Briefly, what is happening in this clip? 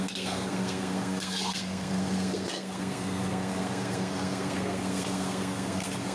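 A steel ladle clinking and scraping against a wok of boiling soup.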